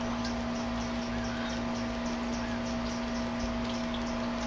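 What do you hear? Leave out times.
Hummingbirds chipping.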